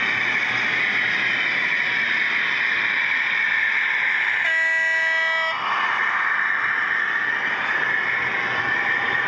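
OO gauge model diesel locomotive running past hauling a long train of hopper wagons, with a steady running noise. About four and a half seconds in, a horn sounds once on a single steady note for about a second.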